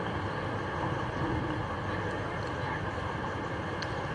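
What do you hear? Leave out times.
Steady low rumble and hum of room background noise, with faint scattered clicks and rustles.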